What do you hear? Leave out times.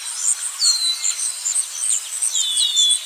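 Outdoor nature ambience: a steady, high, pulsing insect trill like crickets.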